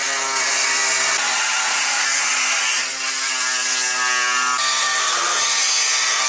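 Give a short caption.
A power tool runs loud and steady, its pitch shifting as it works.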